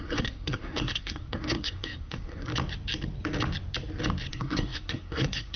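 Screwdriver tip scraping and clicking against the gears of a Ford FMX automatic transmission's front pump as the gears are turned by hand, with irregular metal-on-metal scratches and ticks. The pump gears turn freely, so the pump is not seized.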